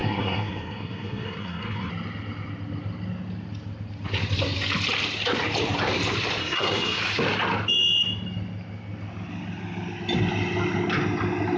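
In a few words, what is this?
excavator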